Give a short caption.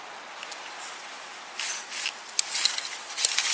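Irregular small clicks, ticks and rustles of a flintlock muzzleloader being loaded by hand at the muzzle, along with the rustle of a jacket, and one duller knock late on.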